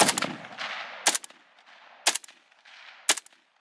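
Polish-pattern AK rifle firing four single shots about a second apart, each crack followed by a trailing echo.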